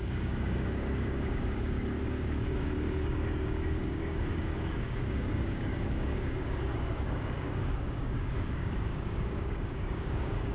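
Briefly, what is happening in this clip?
Honda Super Cub C125's air-cooled single-cylinder engine and exhaust under way while riding.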